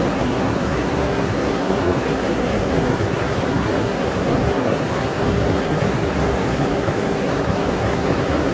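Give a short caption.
Creek water flowing steadily, an even, unbroken rush that keeps the same level throughout.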